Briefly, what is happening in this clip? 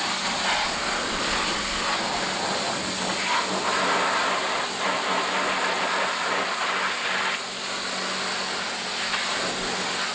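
Pressure washer running steadily: a constant motor hum under the loud hiss of the water jet rinsing a car's engine bay, the spray sound shifting as the jet moves over the engine.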